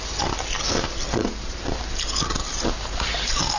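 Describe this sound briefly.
Freezer frost being bitten and chewed close up.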